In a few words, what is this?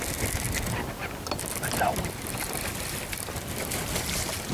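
fish splashing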